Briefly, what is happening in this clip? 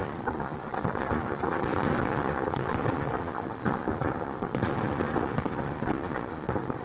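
Aerial fireworks shells bursting in a dense, continuous barrage.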